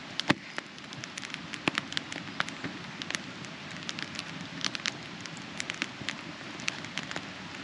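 Campfire crackling, with sharp irregular pops several times a second over a steady hiss, as magazine pages burn in it.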